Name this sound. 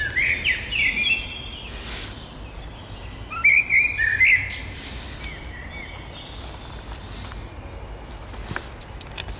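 songbird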